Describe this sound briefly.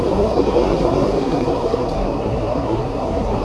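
Sea surf washing over a shallow rock reef.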